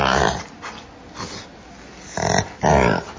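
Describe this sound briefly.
Golden retriever giving a string of short play growls and grumbles while rolling on its back, about eight in all.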